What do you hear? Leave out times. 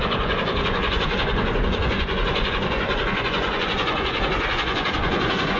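Steam locomotive 60163 Tornado, an LNER Peppercorn A1 Pacific, hauling a passenger train at speed: a loud, steady running noise that neither builds nor fades.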